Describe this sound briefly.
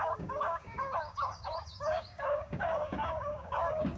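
A pack of beagles baying and yelping on a chase, many voices overlapping without a break.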